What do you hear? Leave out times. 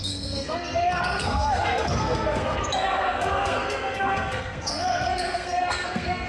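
Basketball game in a gym: a ball bouncing on the hardwood court and sneakers squeaking, under a steady mix of voices and shouts from spectators and players that echoes through the hall.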